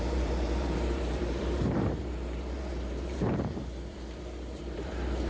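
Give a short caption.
Fishing trawler's engine running steadily with a deep hum.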